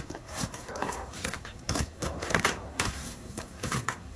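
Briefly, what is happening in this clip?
Newborn American Bully puppy suckling at a milk bottle: faint, irregular wet smacking and clicking mouth sounds.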